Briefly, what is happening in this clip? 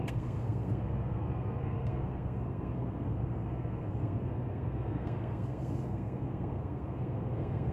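Steady low rumble of a car's road and engine noise at cruising speed, heard from inside the cabin.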